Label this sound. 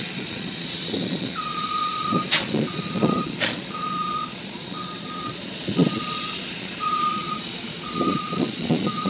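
backup alarm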